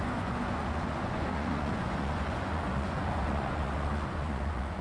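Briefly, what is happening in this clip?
Steady outdoor background noise: a deep, even rumble with a hiss over it and no distinct events.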